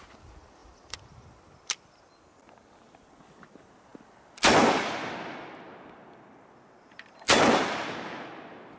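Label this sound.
revolver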